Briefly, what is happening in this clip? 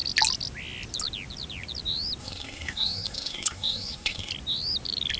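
Songbirds singing in a dense, unbroken stream of quick chirping and warbling notes.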